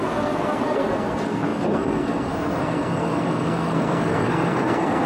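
Stockholm commuter train standing at an underground platform, its electrical and ventilation equipment humming steadily with a thin high whine, and a single knock about two seconds in.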